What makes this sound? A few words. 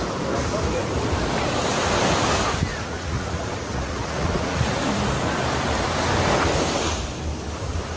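ocean waves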